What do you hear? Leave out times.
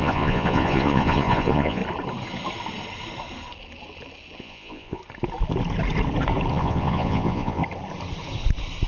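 Scuba diver breathing through a regulator underwater.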